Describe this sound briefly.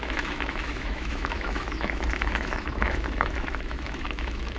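Mountain bike tyres rolling and crackling over a gravel road, with a dense run of small ticks and clicks over a steady low wind rumble on the microphone.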